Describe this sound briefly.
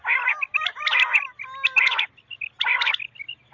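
Common quail calling over and over in quick runs of short chirping notes, with brief pauses between runs. This is a quail call recording of the kind quail hunters play as a lure.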